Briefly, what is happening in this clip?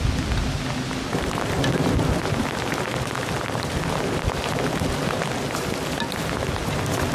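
Rain falling, with many sharp drop clicks close to the microphone over a steady hiss.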